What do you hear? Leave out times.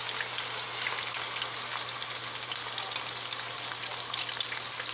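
Pork back ribs deep-frying in a shallow pan of hot oil.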